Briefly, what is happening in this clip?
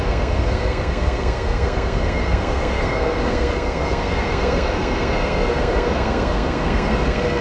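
Airbus A320's twin jet engines at takeoff thrust through the takeoff roll and climb-out.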